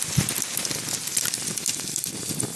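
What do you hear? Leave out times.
Small wood fire crackling in a bed of ash and embers: irregular sharp ticks and pops.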